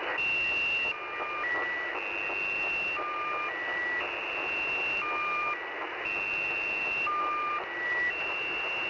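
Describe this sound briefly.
Shortwave radio reception of the Russian military station The Squeaky Wheel sending its squeaky channel-marker tones over steady receiver hiss.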